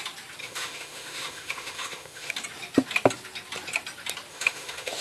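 Howard Miller 612-412 regulator wall clock ticking. Two louder knocks come a little after two and a half seconds in, from handling the clock's case.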